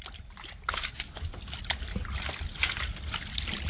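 Water sloshing and dripping while a fishing net is handled at the water's edge or from a small boat, with scattered small knocks and clicks throughout.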